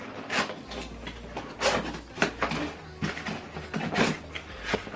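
Cardboard packaging box being handled and pulled open: several short scrapes and rustles of cardboard sliding against cardboard.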